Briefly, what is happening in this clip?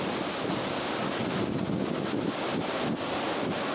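Surf washing over a rocky shore, with wind buffeting the microphone.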